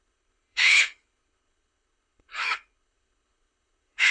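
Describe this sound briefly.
Vulture calling.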